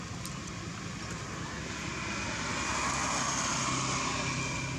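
A motor vehicle passing on the road: a low engine hum and tyre noise that swell to their loudest about three to four seconds in, then start to fade.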